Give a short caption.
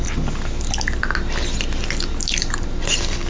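Close-miked wet mouth sounds for spit-painting ASMR: a dense run of lip smacks, tongue clicks and finger licking.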